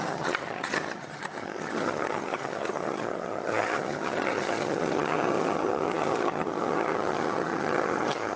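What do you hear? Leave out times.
Skateboard.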